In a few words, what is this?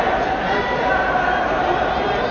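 starting gun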